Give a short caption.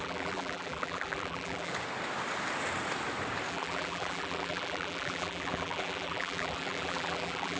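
Muddy floodwater from a downpour rushing past in a fast torrent: a loud, steady rushing noise.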